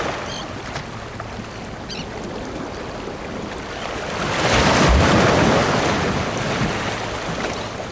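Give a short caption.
Waves washing in.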